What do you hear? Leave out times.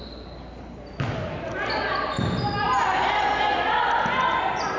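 Volleyball rally in a gymnasium: several sharp smacks of the ball being served, passed and hit, under players and spectators calling out and cheering, with the echo of a large hall.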